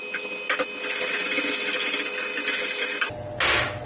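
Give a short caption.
Scrubbing and rubbing of a small cleaning pad on the metal base of a graphics-card heatsink, wiping off the old thermal paste, in two stretches of scratchy noise. Sharp clicks and knocks come in between as tools are handled on the table.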